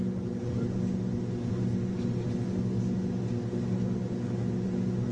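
Cabin drone of an MD-80 airliner climbing after takeoff: its rear-mounted Pratt & Whitney JT8D turbofans running steadily, a low hum with several steady tones over a rush of noise, even in loudness.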